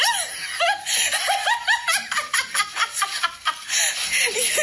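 People laughing and giggling: short high-pitched laughs, one after another.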